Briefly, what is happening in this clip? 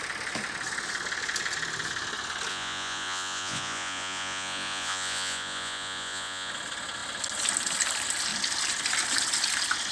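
Small stationary diesel engine running steadily.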